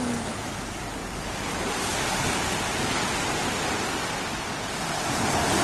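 Small ocean waves breaking and washing up over a sandy beach shoreline, a steady surf wash that swells louder near the end.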